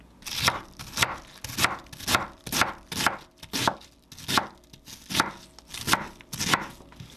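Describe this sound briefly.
Chef's knife chopping potato and onion on a wooden cutting board: quick series of sharp knocks of the blade on the board.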